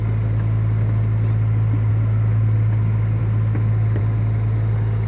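Park tourist train moving along at a steady speed: its engine gives a constant low drone, with a rough rattle and rumble from the running gear over it.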